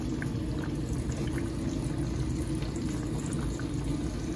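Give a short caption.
Stuffed green chilies cooking in hot mustard oil in a frying pan over medium heat: a gentle, steady bubbling with scattered small pops and crackles, over a low steady rumble.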